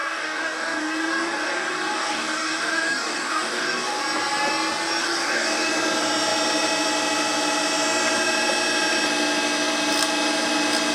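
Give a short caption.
Cutter grinder's motor spinning up.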